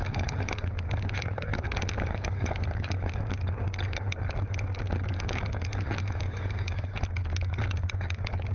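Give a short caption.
Mountain bike rolling along a dry dirt and gravel trail, heard from a camera mounted on the bike: a steady low rumble with constant rattling clicks as the bike jolts over the rough ground.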